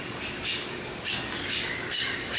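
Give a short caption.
Costa Rican jungle ambience: birds calling.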